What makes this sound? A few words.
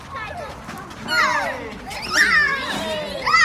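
children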